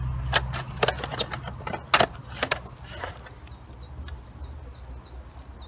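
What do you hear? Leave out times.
Close handling noise: a string of sharp knocks and clicks right at the microphone.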